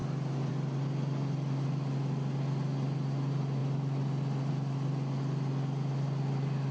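Robinson R44 helicopter heard from inside the cabin during its descent to land: the rotors and Lycoming six-cylinder piston engine make a steady, loud drone with one strong low hum that does not change.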